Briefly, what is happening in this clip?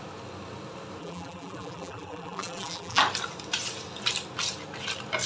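Wooden spatula stirring razor clams in a non-stick wok.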